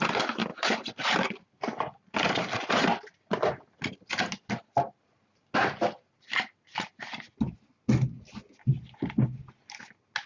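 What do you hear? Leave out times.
Plastic wrap and card packaging being torn open and crinkled by hand, in irregular bursts with short pauses, as a sealed box of trading cards is opened. A few soft knocks of the box being handled.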